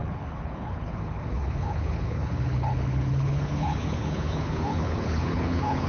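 Road traffic at an intersection: vehicle engines and tyres running steadily, louder from about one and a half seconds in as cars pull through the junction. A short beep repeats about once a second.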